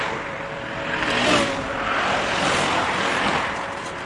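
Road traffic: cars passing one after another, each a rise and fall of tyre and engine noise, with a brief falling engine note about one and a half seconds in.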